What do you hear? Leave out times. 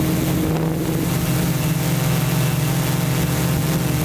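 Steady low droning machine hum: one low pitch with fainter overtones that waver slightly, running without a break.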